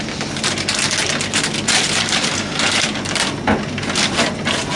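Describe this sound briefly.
Plastic wrapping crinkling and rustling as a whole duck is pulled out of its bag.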